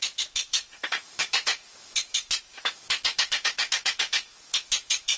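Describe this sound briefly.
Hammer beating on a rusted Model T spring shackle to free a seized part, steel on steel.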